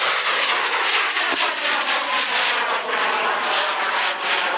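Bang fai (Thai festival black-powder rocket) motor in flight, a loud steady roar with fine crackling whose pitch slowly falls as it climbs. A single sharp crack sounds about one and a half seconds in.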